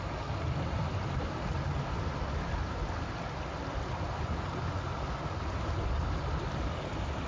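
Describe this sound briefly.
Steady rushing of a shallow creek flowing over rocks.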